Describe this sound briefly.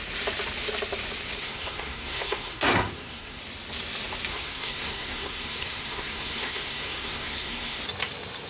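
Sliced onions, garlic and green chillies frying in a pan with a steady sizzle. A few sharp knocks and smaller clicks come now and then as the pan is handled and stirred.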